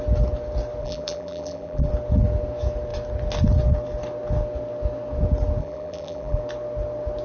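Origami paper being folded and creased by hand: irregular soft rustles and low thumps with a sharp click about a second in, over a faint steady hum.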